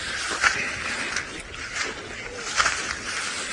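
Footsteps through dry grass and sand, with grass rustling, against a steady outdoor hiss of bush ambience.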